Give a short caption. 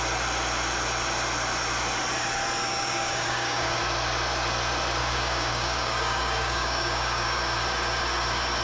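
Alexander Model 3A pantograph engraving and milling machine running steadily, its spindle turning a 1/8 inch four-flute carbide end mill as it cuts a pocket in a thin metal plate, with a constant high whine over a low hum.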